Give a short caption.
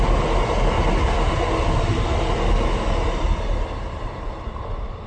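Freight train of open box wagons rolling past close by.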